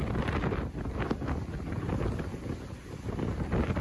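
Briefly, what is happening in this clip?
Strong wind buffeting the microphone, over heavy storm surf breaking against a sea wall.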